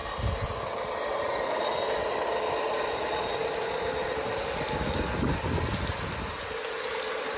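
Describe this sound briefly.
An O gauge model InterCity 125 (HST) running past, its DCC sound decoder playing a diesel power car sound through the model's loudspeaker over the rumble of its wheels on the track, with a faint steady high whine.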